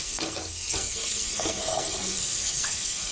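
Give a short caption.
Vegetables and spices sizzling in oil in a non-stick kadai, stirred and scraped with a plastic spatula.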